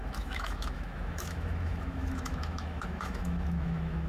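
Small, irregular clicks and ticks of a thin steel pry tool working along the plastic shell seam of a DJI Mini 2 drone, prying at the shell's internal clips.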